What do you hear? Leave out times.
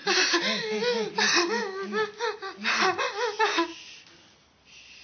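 Two people laughing together in quick pulsing bursts, one voice lower than the other.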